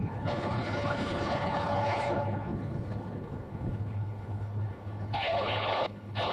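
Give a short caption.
Florida East Coast SD40-2 diesel locomotives leading a freight train sound their air horn in a series of long and short blasts as they approach and pass, with the low drone of their engines underneath. After the locomotives pass, a long string of loaded hopper cars rolls by with a steady rumble of wheels on rail.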